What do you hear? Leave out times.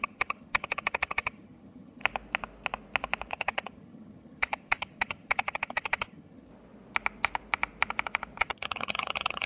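Typing test on a mechanical keyboard with Akko CS Silver linear switches lubed with Krytox 205G, in a FEKER IK75 with a polycarbonate plate, tape mod and thick gaskets. Keys are typed in quick bursts with short pauses.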